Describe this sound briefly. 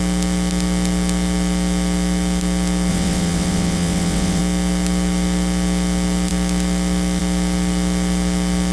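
Steady electrical mains hum, a buzz of many even overtones, with a light hiss underneath and no change throughout.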